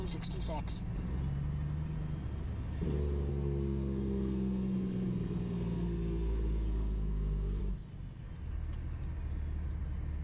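Cummins ISX diesel engine of a Kenworth W900L heard from inside the cab on the highway: a steady low drone, with a louder, deeper engine note that comes on abruptly about two and a half seconds in and cuts off about five seconds later.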